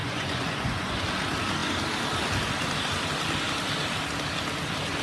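HO-scale model trains running on the layout's track: a steady rolling rattle of small wheels on rail with motor hum. It grows a little louder midway as a model express train passes close by.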